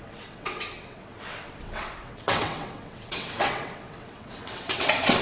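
Metal clunks and scrapes as an electric motor on its metal mounting bracket is worked into place in a metal ATV frame for a test fit: a series of irregular knocks with scraping between them, louder in the second half.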